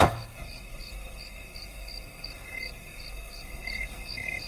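Crickets chirping steadily at about three chirps a second over a faint high insect trill, with one sharp click near the start.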